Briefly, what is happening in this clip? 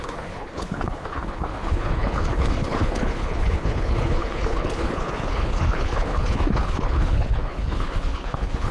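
Mountain bike ridden fast over rocky, gravelly singletrack: tyres crunching on the dirt and the bike rattling and clattering over rocks in a steady run of knocks, with heavy wind rumble on the handlebar-mounted camera's microphone.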